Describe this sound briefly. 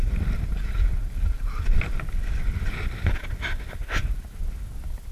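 Wind buffeting an action camera's microphone, a gusting low rumble throughout.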